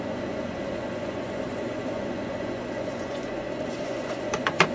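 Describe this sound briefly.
Steady low hum of machinery at a workbench.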